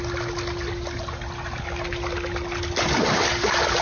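Shallow pool water trickling and bubbling over a steady hum, then, about two and a half seconds in, loud splashing as a Great Dane puppy runs through the shallow water.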